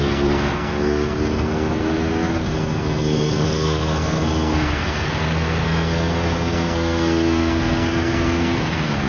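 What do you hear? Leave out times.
Pit bike engine running hard on a lap, its pitch climbing in steps through the gear changes.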